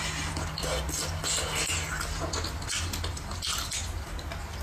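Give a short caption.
A person eating close to the microphone: chewing and biting, with frequent short sharp clicks of utensils against dishes, over a steady low hum.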